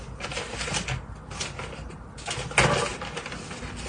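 Paper rustling and crinkling as the backing sheet of a heat transfer is handled and lifted off a metal tray, with a slightly louder rustle about three seconds in.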